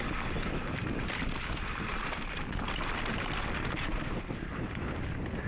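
Wind buffeting an action camera's microphone as a Specialized Kenevo mountain bike descends a dirt forest trail at speed, the tyres rolling over the rough ground with a steady clatter of small knocks and rattles from the bike.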